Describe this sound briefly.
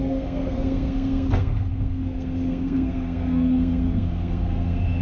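Volvo excavator's diesel engine running at low speed, heard inside the cab.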